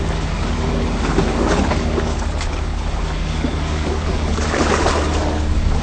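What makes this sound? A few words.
waves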